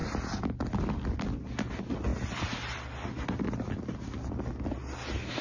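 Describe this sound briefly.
Fingers handling a monogram-print leather purse.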